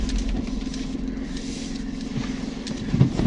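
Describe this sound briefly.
Car cabin noise while driving: a steady low engine and road hum.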